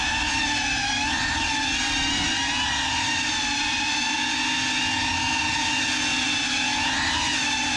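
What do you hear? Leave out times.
GEPRC Cinelog 35 cinewhoop's brushless motors and ducted 3.5-inch propellers whining in flight, recorded by the GoPro on the drone.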